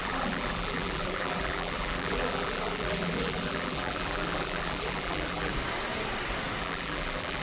amsterdam, paradiso, foyer
inside the concert club paradiso, at the foyer - the sound of a light box installation and visitors at the performance night I like to watch too Julidans 2010
international city scapes - social ambiences and topographic field recordings